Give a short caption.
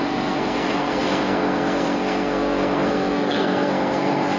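A steady machine hum of several even pitches, with a few light clicks and taps from computer parts being handled on a desk.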